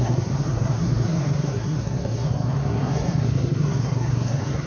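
A vehicle engine running steadily nearby, a continuous low hum.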